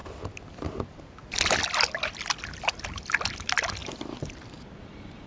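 River water splashing and trickling for about three seconds, starting a little under one and a half seconds in, with a few light knocks before it.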